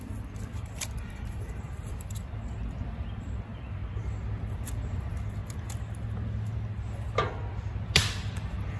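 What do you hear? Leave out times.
Thin split kindling sticks knocking and snapping as they are handled and stood up in a fire ring.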